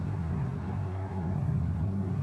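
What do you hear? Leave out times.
Low, steady engine hum of a vehicle running.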